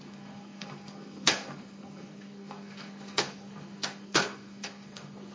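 Handling noise from wiring work in a metal fluorescent troffer: about five sharp clicks and taps as wires and the bar connector are handled, the loudest about one and a half seconds in and the rest close together a little past the middle. A steady low hum sits underneath.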